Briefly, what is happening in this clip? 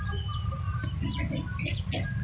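Scattered short bird chirps and brief whistles over a steady low rumble.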